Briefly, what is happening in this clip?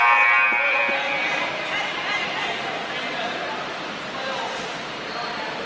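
A basketball dribbled and bouncing on a hardwood gym floor during play, with players' voices calling out and echoing around a large gym.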